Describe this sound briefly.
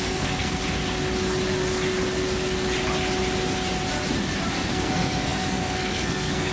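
Ship's machinery running with a steady low hum and a held mid-pitched tone, under a constant rushing of water.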